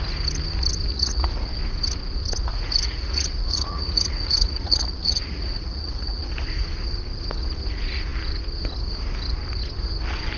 path of seasons, june meadow, piramida - evening walk
with book in my hand, birds and crickets allover, distant owl, meadow turning its color into dry straw
Maribor, Slovenia, June 2014